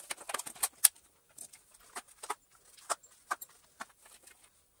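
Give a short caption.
Irregular clicks, taps and rattles of the Gtech AirRam's plastic housing parts being handled and fitted together by hand, with a few sharper knocks.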